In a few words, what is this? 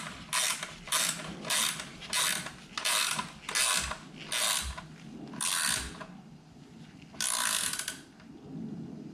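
ratchet wrench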